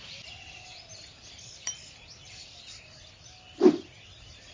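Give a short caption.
Kadaknath chickens calling.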